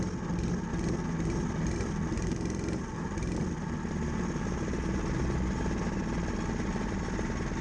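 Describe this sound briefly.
Mini bike's small engine running under way.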